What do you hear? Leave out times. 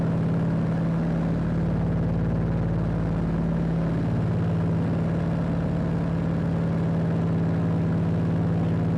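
Cabin drone of a Scottish Aviation Twin Pioneer's two radial piston engines and propellers in steady flight: a loud, even hum with a strong low tone that does not change.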